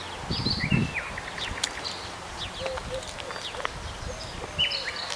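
Small birds chirping and calling in short, quick notes, faint over a light outdoor hiss, with a brief low rumble about half a second in.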